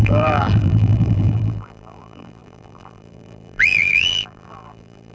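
A man cries out 'Ah! ah!' over a loud low rumble that cuts off about two seconds in. Near the middle there is one short whistle that rises in pitch and then wavers.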